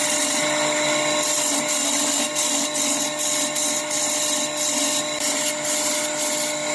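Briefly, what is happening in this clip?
Wood lathe running with a steady hum while a hand-held turning chisel cuts a long spinning wooden spindle, giving a rough scraping hiss of shavings that changes as the tool is pressed on and eased off.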